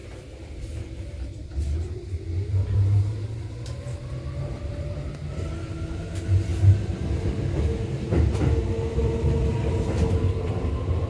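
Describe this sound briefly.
Tokyo Metro 17000 series motor car pulling away and accelerating, heard inside the car.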